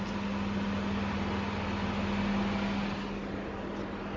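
Kitchen stove noise: a steady electric hum with an even hiss over it, from the range hood fan and the sticky, reduced pork adobo sizzling in the wok. The hiss thins about three seconds in while the hum carries on.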